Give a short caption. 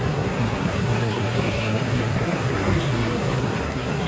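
A steady rushing noise, like a wash of wind or surf.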